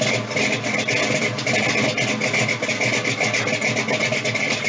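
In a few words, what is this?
car engine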